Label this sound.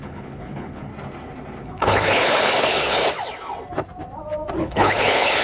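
miter saw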